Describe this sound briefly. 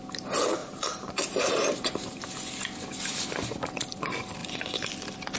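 Close-miked mouth sounds of eating spicy braised beef bone marrow: wet sucking and chewing.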